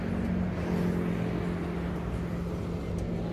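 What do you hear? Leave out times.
Engine and road noise of a moving vehicle heard from inside the cabin.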